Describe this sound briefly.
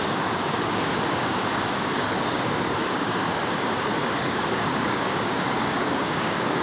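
Steady rush of a fast river running through rocky whitewater rapids.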